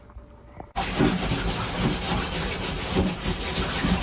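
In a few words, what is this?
pot stirring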